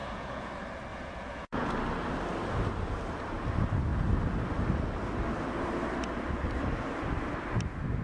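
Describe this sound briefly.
A motor vehicle passing.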